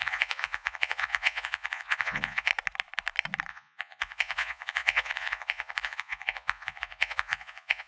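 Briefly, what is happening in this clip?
Typing on a Finalkey V81 Plus mechanical keyboard with Gateron Milky Yellow Pro linear switches lubed with 205 grease.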